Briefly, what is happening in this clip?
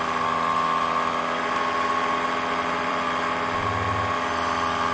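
Paramotor (powered paraglider) engine and propeller running steadily in flight, a constant drone whose pitch wavers only slightly.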